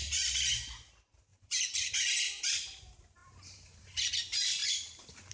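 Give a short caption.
A caged bird squawking harshly over and over.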